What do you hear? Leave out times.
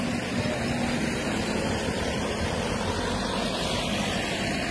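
Steady vehicle engine hum with road and wind noise, heard from a moving car.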